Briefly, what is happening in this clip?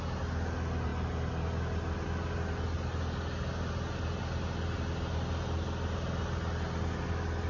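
Cessna 172D's Continental O-300 six-cylinder engine and propeller running steadily in flight, a constant low drone heard inside the cabin.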